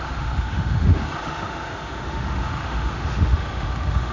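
Truck's diesel engine idling with a steady low rumble and a couple of brief swells.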